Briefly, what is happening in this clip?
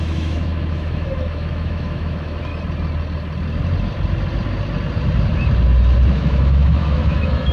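2005 Blue Bird Vision school bus's diesel engine running as the bus drives, heard from the driver's seat.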